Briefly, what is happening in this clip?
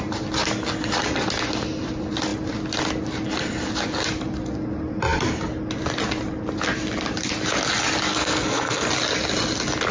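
Scissors snipping through a paper bubble mailer, with many small clicks and paper crinkling and rustling.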